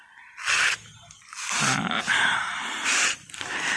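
A person's breathing close to the microphone: a short breath about half a second in, then a longer, softer breath out.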